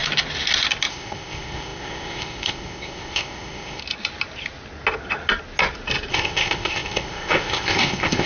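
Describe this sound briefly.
Scattered small clicks and taps in irregular bunches as a small screwdriver works the screw terminals that clamp the robot's motor wires and wires and tools are handled on a wooden tabletop.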